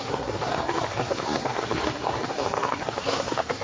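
Pidi, small Kerala rice-flour dumplings, boiling in a thick white liquid in a steel pot: steady bubbling with a dense run of small pops.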